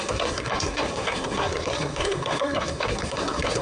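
Wire whisk beating a thick mayonnaise-and-cream dressing in a stainless steel bowl, the wires clicking and scraping against the metal in a quick, steady rhythm.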